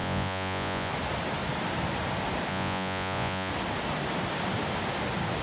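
River rapids: fast white water rushing and churning over boulders in a loud, steady roar.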